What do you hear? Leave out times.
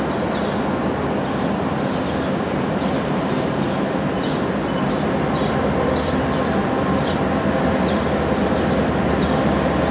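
Distant approaching freight train's diesel locomotive.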